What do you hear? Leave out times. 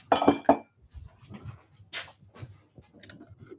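Hard clinks, knocks and clatter of tools and wooden parts being handled and set down at a wood lathe.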